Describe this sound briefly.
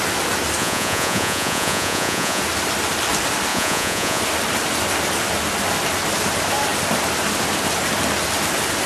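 Steady rain falling on leaves and standing water, an even hiss with a few light drop ticks.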